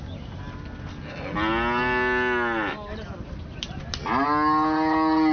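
A cow mooing: two long moos, the first about one and a half seconds in, the second starting past the middle and running on to the end.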